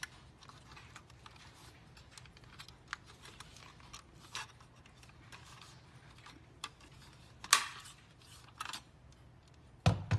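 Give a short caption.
Scattered clicks and taps of a plastic wall-mount back box and amplifier panel being handled and set against a wall, with several louder knocks as the plastic parts bump each other and the wall.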